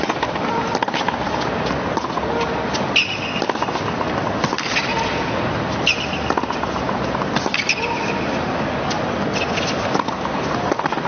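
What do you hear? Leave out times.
Tennis rally on a hard court.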